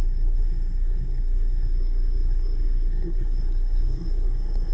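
Single-drum soil compactor (road roller) engine running steadily as the machine drives, a loud, even low rumble.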